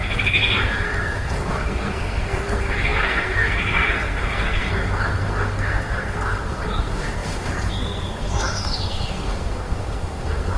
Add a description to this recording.
Afternoon walk in the woods of Zelem on a sunny day in April. You can hear frogs, birds, mosquitos and the wind. Recorded with Zoom H1